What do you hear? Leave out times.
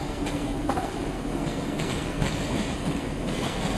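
Freight train of tank wagons rolling past.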